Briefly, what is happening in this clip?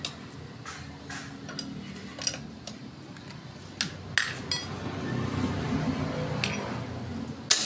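Scattered metallic clinks and taps from hands and tools working on a motorcycle's rear drum brake and wheel.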